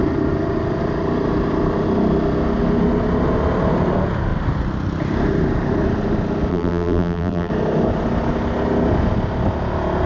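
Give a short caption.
City street traffic, mostly small motorbike engines, their pitch rising and falling as they speed up and slow down, over a steady low rumble.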